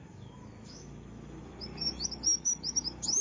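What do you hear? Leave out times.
Female kolibri wulung (a sunbird) calling.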